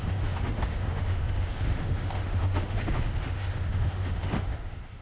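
Loaded mountain bike riding over a rocky, snowy trail, heard through a handlebar-mounted camera: a steady low rumble of vibration with clicks and knocks from the tyres and gear over stones.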